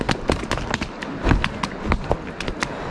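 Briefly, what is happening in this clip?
Irregular sharp clicks and knocks of footsteps and movement on a wet gravel riverbank, over faint flowing water.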